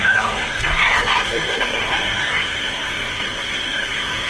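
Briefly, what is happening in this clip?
Water park crowd ambience: voices and children's shouts that cannot be made out, over a steady rushing noise.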